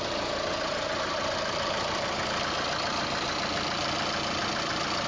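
Chevrolet Malibu diesel engine idling steadily, with an even hum.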